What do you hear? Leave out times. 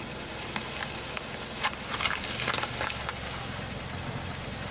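A car rolling slowly over crunchy objects, its tyre crushing them with repeated sharp cracks and crackling.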